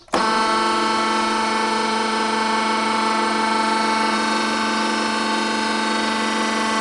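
Hydraulic press pump motor switching on suddenly under half a second in and then running steadily, a constant mechanical hum with several unchanging tones.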